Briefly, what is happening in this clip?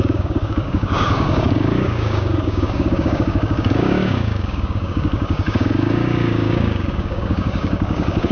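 Enduro motorcycle engine running on a trail ride, revving up and falling back again and again.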